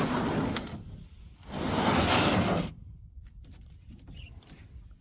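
Hard plastic gear case being slid across a pickup truck's bed liner: two long scraping slides, the second cutting off sharply, followed by light knocks and clicks.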